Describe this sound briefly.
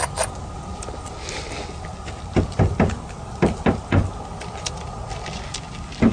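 Bats hidden inside a hollow wooden wall, squeaking shrilly and scrabbling and fluttering against the boards. A few scattered knocks come first.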